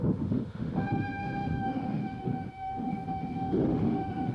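Ol12-7 steam locomotive working hard with rhythmic exhaust beats, its steam whistle sounding one long steady blast that starts about a second in.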